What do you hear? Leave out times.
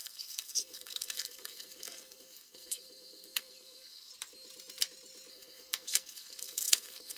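Parcel packaging being cut with a small blade and torn open by hand: scattered sharp snaps and clicks, with stretches of tearing and crinkling of packing tape and paper wrapping. A faint low buzz comes and goes in short stretches.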